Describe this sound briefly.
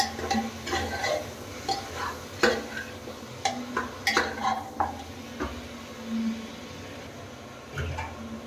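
Raw chicken pieces being stirred into hot onion masala in an aluminium pressure cooker with a metal spatula: repeated scraping and clinking of metal on the pot over a steady sizzle.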